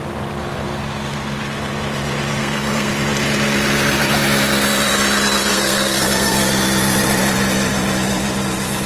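Cessna 150's four-cylinder piston engine and propeller climbing out at takeoff power, a steady drone that grows louder to a peak about five seconds in as the plane passes close, then fades as it flies away.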